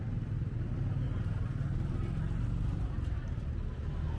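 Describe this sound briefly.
Motorbike and car traffic passing on a city street, with a steady low rumble and people's voices mixed in.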